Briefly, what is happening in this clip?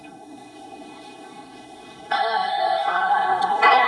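Herschede nine-tube grandfather clock: the movement ticks softly under a faint lingering ring.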